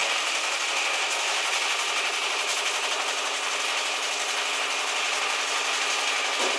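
Industrial machinery running steadily: an even, dense rattling noise with a low hum underneath.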